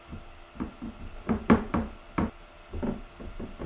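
Fingers pressing a crumbly pecan crust into a ceramic baking dish: a run of irregular soft knocks and taps as fingertips strike the dish, the loudest a little under halfway through.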